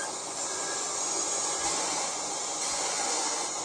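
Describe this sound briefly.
Table saw running.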